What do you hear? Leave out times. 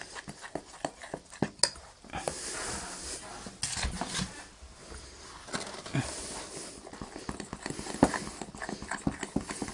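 Thick crêpe batter, not yet smooth, being beaten by hand in a bowl, the utensil tapping against the bowl irregularly.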